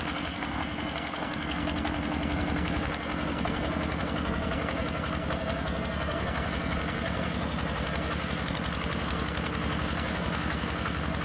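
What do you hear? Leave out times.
Kubota tractor's diesel engine running steadily under load while plowing.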